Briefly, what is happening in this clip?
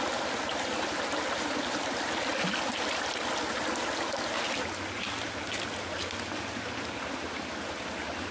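Shallow rocky stream flowing and trickling steadily, with scattered small clicks and knocks.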